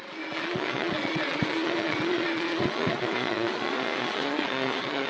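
Rally car engine running hard at fairly steady revs, heard from inside the cockpit, over a constant rushing hiss, with a few sharp knocks.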